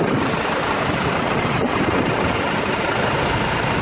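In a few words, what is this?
van engine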